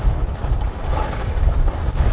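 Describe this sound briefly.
Wind buffeting the microphone of a skier gathering speed downhill, a loud, rumbling rush that starts suddenly and holds steady, with the hiss of skis sliding on snow beneath it.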